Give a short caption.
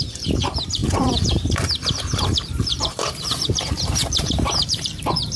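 Chickens clucking with a steady high chirping, over irregular clicks and crunches of puppies chewing food in a metal bowl.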